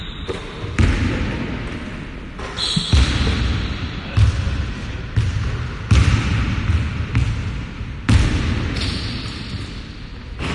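Basketballs bouncing on a gym floor: single thuds at irregular intervals of a second or two, each echoing through the hall.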